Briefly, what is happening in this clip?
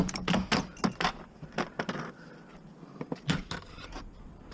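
Plastic and metal parts of a rear-projection TV clattering, knocking and rattling as the cabinet is taken apart by hand and the screen panel is pulled off, in a long run of separate knocks.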